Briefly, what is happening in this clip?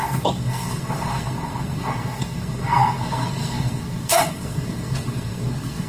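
A few short slurps and breaths as hot cocoa is sucked up through a Tim Tam biscuit held in the cup.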